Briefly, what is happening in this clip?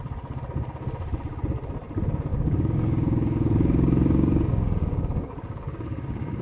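Royal Enfield Classic 350's single-cylinder engine running under way, pulling harder in a few louder stretches.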